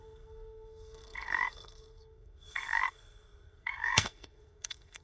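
A frog croaking three times, short evenly spaced croaks about a second and a half apart. A sharp click follows just after the third croak, then a few faint ticks.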